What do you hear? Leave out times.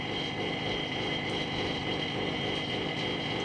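Steady running hum of an LCD separator machine's vacuum pump, with a high, even whine on top that does not change.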